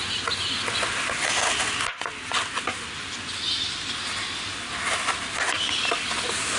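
Knife cutting elephant foot yam into sticks, the blade tapping down on a wooden cutting board in a scattering of sharp clicks.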